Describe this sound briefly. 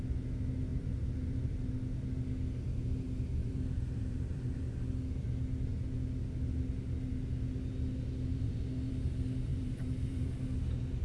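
A boat motor running steadily, a low even drone with one constant tone over it.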